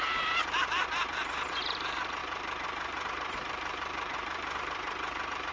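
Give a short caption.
A tractor-like engine running steadily.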